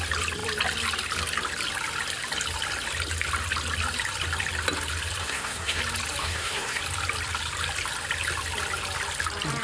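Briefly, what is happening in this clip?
Water running steadily from pipe spouts and splashing down onto a bamboo mat.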